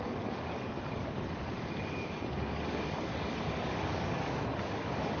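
Steady city street noise of road traffic going by.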